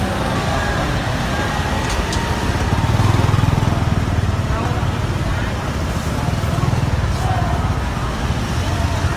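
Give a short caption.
Street traffic noise.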